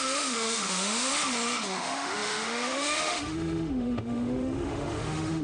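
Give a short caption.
Turbocharged Honda S2000 race car's four-cylinder engine accelerating hard on a half-mile run, its note climbing and dropping again and again as it goes through the gears.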